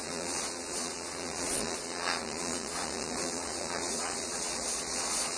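Airbrush spraying paint, a steady hiss of air with a few brief swells, as the back of a largemouth bass mount's fin is shaded; a low steady hum runs underneath.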